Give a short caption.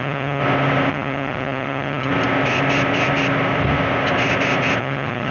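Steady hum and hiss.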